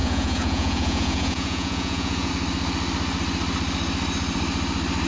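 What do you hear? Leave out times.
Vertical band saw ripping a teak log lengthwise: a steady machine drone with a hiss of the blade in the wood.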